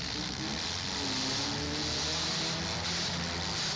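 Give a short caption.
Engines of several demolition-derby compact cars running and revving together, loud and continuous, their pitches rising and falling over one another.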